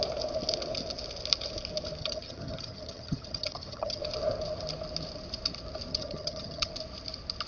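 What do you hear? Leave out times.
Underwater ambience.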